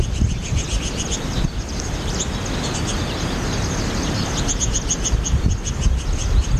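American goldfinches twittering: a run of short, high chirps, densest about five seconds in, over wind rumbling on the microphone. Near the end the chirps stop and the wind rumble gets louder.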